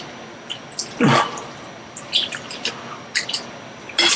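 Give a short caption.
Eating from a metal bowl: a utensil clicks and scrapes against the bowl now and then, with short wet chewing and mouth sounds between.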